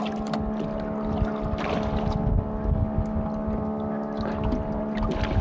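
Steady mechanical hum from the fishing boat, holding one even pitch throughout, with a few faint light clicks over it.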